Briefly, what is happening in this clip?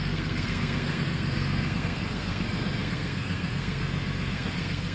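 Nissan Patrol GR off-roader with its engine running steadily.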